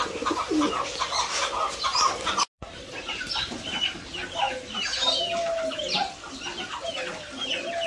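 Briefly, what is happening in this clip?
Many caged birds calling together.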